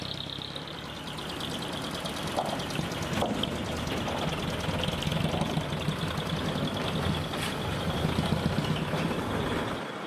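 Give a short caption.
Diesel engine of a customised light-duty dump truck running as it drives slowly past and away.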